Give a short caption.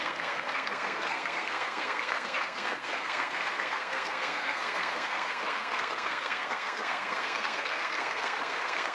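An audience clapping in steady, sustained applause.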